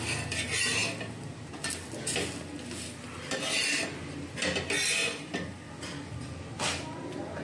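Steel flat spatula scraping and clattering against a tawa while turning and lifting a lachha paratha: a series of short scrapes, about seven, the loudest near the middle.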